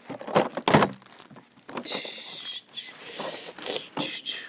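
Cardboard-and-plastic blister pack of a toy monster truck being handled and turned over: scattered knocks, taps and light crinkles.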